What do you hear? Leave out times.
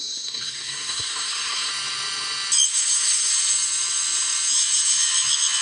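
Milling machine spindle turning a boring head that is opening out a hole in a plate, heard as a high-pitched motor whine.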